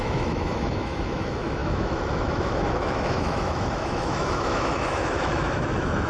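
Airbus A330-300's twin jet engines at takeoff thrust as the airliner lifts off and climbs away: a steady engine roar that swells to its loudest about four and a half seconds in.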